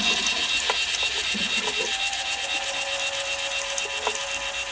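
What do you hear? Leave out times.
Underwater sound picked up by a diver's camera.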